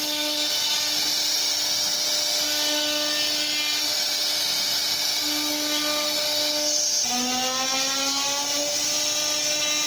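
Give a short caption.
CNC router spindle whining steadily at a high pitch as its bit cuts a relief carving into wood, with a hiss of cutting noise.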